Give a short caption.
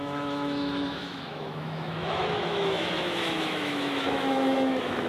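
Porsche 911 GT3 RS naturally aspirated flat-six at high revs as the car passes along the circuit.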